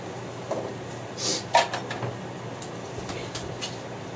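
Scattered clicks and knocks of kitchen items being handled, with a short rustle or scrape about one and a half seconds in, over a steady low hum.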